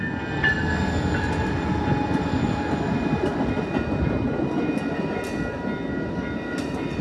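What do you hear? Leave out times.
Amtrak passenger train of Superliner cars passing at speed over a grade crossing.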